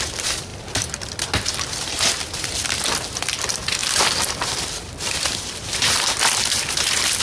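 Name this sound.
knife chopping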